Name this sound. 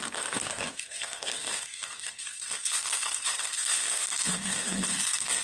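bubble wrap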